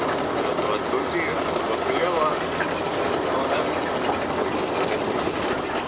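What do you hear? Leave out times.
Car engine droning steadily with tyre and road noise, heard from inside the cabin as the car climbs a steep road.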